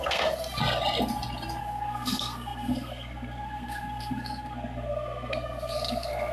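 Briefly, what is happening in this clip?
Doosan mini excavator at work.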